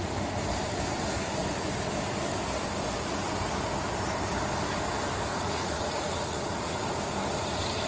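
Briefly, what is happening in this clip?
Union Pacific freight train's tank cars rolling past: a steady, continuous rumble of steel wheels on the rails.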